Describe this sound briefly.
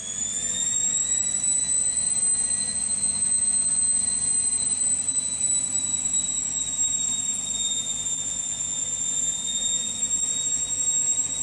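Indesit front-loading washing machine spinning a towel load at high speed.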